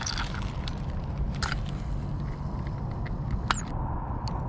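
Handling noise of a spincast rod and reel during a cast, with a few sharp clicks over a steady outdoor hiss.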